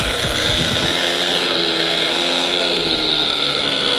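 Radio-controlled model MAN truck pulling a tipper trailer over gravel: a steady mechanical whine from its electric motor and drivetrain, with a high whine that falls slowly in pitch over the last couple of seconds, and a few low knocks in the first second.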